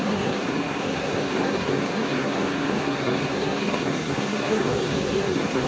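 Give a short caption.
Boat engine running steadily as the boat travels, with an even, unchanging level throughout.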